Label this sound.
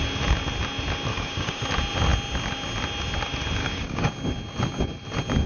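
hand mixer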